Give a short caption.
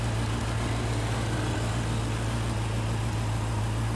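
Honda CB400SF Hyper VTEC Revo's inline-four on its stock exhaust: after a few clicks.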